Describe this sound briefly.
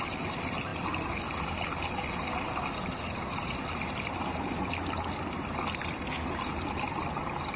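Swimming-pool water lapping and sloshing right against a microphone at the waterline.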